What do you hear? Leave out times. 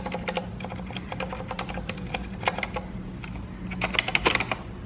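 Typing on a Corsair STRAFE RGB mechanical keyboard fitted with Cherry MX Silent switches, which are made to be quieter than other mechanical switches.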